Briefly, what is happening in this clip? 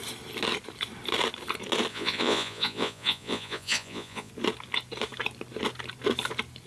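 Close-up chewing of a crispy baked pizza crust: irregular, rapid crunches as the crust breaks between the teeth.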